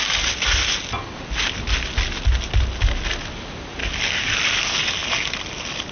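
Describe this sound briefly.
Plastic cling wrap crinkling and rustling as it is folded around a block of scone dough and smoothed down by hand.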